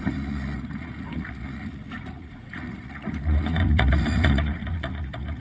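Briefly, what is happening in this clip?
Sailing yacht under way: water washing along the hull and wind rumbling on the microphone, with a few short knocks.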